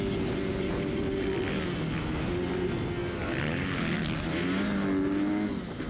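Dirt bike engine running hard under the rider, its pitch climbing and dropping with throttle and gear changes, over a steady rush of wind on the microphone. Near the end the engine note falls away as the rider backs off the throttle.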